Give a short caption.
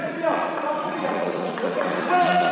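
A basketball bouncing on a sports-hall floor amid people's voices calling out, in a large hall.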